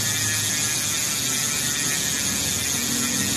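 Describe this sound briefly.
Sword high-performance rear hub with six pawls freewheeling as the wheel spins, its ratchet making a steady high-pitched buzz.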